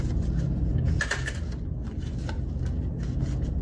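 Construction paper rustling as paper cutouts are handled and lined up in a small stapler, with two light clicks about a second in.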